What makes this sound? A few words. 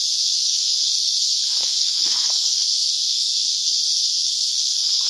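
insects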